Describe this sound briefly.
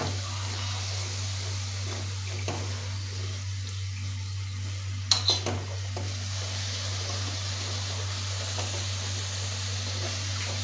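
Food frying in a pan on a gas stove.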